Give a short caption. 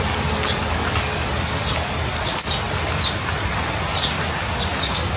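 Steady rush of water flowing down a cascading water staircase, with small birds chirping briefly and often over it.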